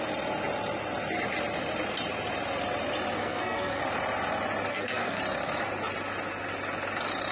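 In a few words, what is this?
tractor engine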